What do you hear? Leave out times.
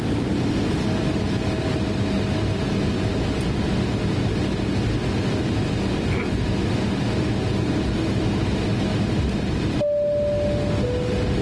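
Cabin noise of an Embraer E170 taxiing: the steady low rumble of its two GE CF34 turbofans at taxi power and the aircraft rolling.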